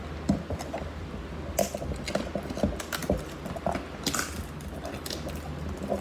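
A cardboard blaster box of trading-card packs being opened and the foil packs handled: irregular clicks, taps and crinkles, a few sharper snaps among them.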